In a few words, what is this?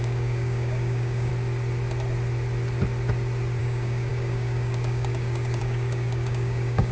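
keyboard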